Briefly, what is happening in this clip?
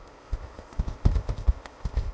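Computer keyboard being typed on: irregular key clicks with heavy low thuds, loud and close to the microphone.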